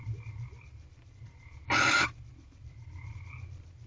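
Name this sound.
frogs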